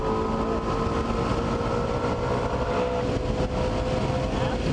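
Car engine pulling hard under full throttle, heard from inside the cabin over heavy wind and road noise; its note climbs slowly as the car gains speed, then falls near the end as the throttle comes off.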